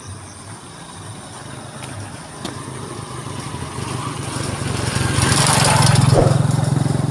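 A motorcycle approaches and passes close by. Its engine grows louder for about six seconds, drops in pitch as it goes past, then begins to fade as it moves away.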